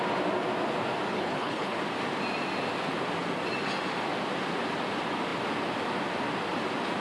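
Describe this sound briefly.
Blast furnace being tapped: hot metal and gas rushing out of the open tap hole, with flames, as a steady, loud, unbroken rushing noise.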